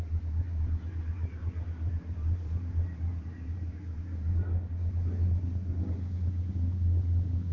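Low, steady rumble inside a moving cable-car cabin, growing somewhat louder about halfway through.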